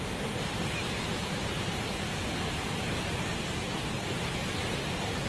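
Athirapally Falls in spate: a great volume of brown floodwater plunging over the falls, a loud, steady, unbroken rushing of water.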